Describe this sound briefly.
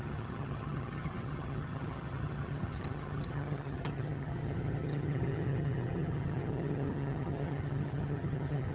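Car driving, with steady road and engine noise heard from inside the cabin.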